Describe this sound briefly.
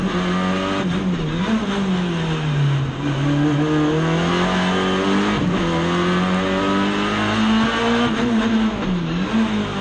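Race car engine heard from inside the cockpit under hard driving, revs climbing under acceleration and falling away as it brakes and downshifts for the corners, several times over.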